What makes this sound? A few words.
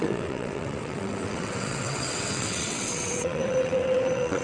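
vehicle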